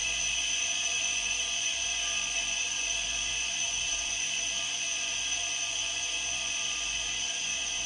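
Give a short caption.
Eight refrigerator compressors running together as a DIY air compressor, pumping air into a 50-litre tank. They make a steady high-pitched whine over a low hum.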